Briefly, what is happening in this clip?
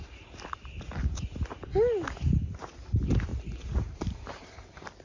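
Footsteps walking on a paved path, with a few low thuds.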